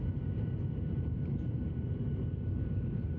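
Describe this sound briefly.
Jet airliner engine noise heard inside the cabin while climbing after takeoff: a loud, steady low rumble with a thin, constant high whine above it.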